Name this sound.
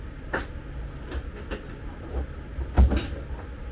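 hand tools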